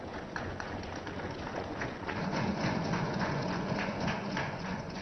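Many legislators thumping their wooden desks in approval: a dense, irregular patter of thuds that swells about halfway through.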